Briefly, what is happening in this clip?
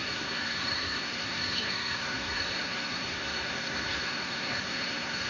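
2005 Haas Mini Mill CNC vertical mill running a drilling cycle, its spindle and drives giving a steady high whine over a hiss, with coolant spraying onto the part.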